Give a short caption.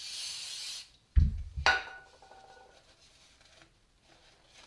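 Scotch pad scrubbing an engine's gasket sealing surface in quick, faint strokes.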